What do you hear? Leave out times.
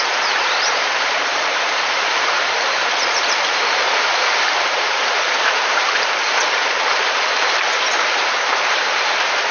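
Steady rush of flowing river water.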